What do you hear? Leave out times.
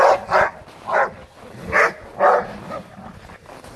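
Dog barking in play while wrestling with other dogs.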